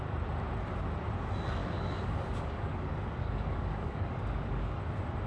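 Steady, loud background noise with a strong low rumble and a hiss above it, unbroken throughout, like machinery or fans running.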